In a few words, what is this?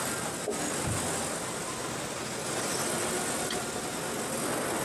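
factory machinery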